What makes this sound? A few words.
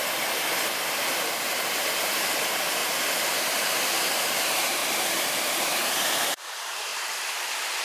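waterfall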